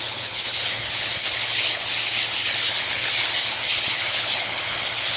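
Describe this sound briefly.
Pressure washer's jet hissing steadily as it sprays soapy water from a foam bottle onto cattle, over a steady low hum.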